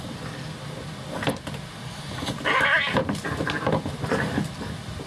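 A Munchkin and a silver Bengal cat fighting: a knock about one and a half seconds in, then a loud harsh threatening cry around the middle followed by several shorter pitched cries, and another knock near the end.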